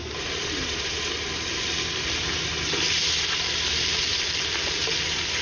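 Tomatoes frying in oil in a heavy metal pot over a wood fire: a steady sizzle that swells briefly about three seconds in.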